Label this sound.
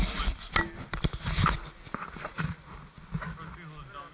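leaves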